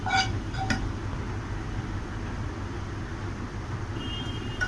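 A few short ringing clinks of a spoon against a white ceramic serving bowl as garlic tadka is spread over palak paneer: two or three in the first second and one more near the end, over a steady low kitchen hum.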